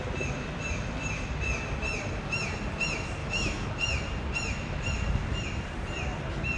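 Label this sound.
bird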